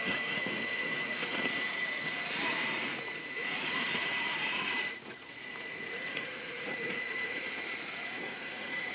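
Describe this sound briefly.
Electric motor and gearbox of a 1/6-scale RC Jeep whining as it crawls, with a steady high tone.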